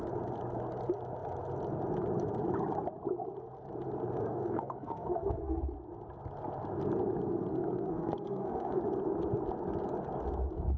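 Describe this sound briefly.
Muffled underwater sound picked up by a camera held below the surface.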